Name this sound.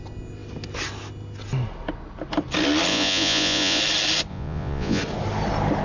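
power tool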